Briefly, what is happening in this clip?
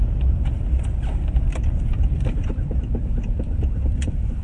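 Car road and engine noise heard from inside the cabin: a steady low rumble that gradually quietens.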